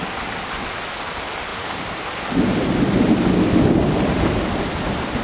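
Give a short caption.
Steady rain falling.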